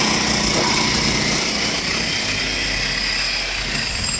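A small motor running steadily with a high whine, cutting off near the end.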